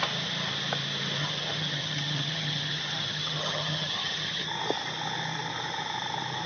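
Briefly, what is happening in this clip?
Steady, high-pitched insect drone, with a few faint clicks.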